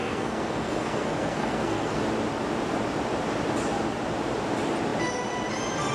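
Steady noise of a JR E231-800 series commuter train standing at an underground platform with its doors open. Near the end a chime of several steady tones starts, like a platform or door chime.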